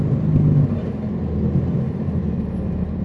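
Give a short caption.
The Cummins ISL9 straight-six diesel of a NABI 40-foot transit bus running steadily, heard from the rear of the cabin.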